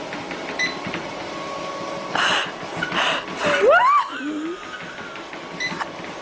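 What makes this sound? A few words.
treadmill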